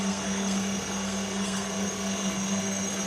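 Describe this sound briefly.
Steady machine hum in a small room: a low electrical drone with fan noise and a faint high whine, unchanging throughout.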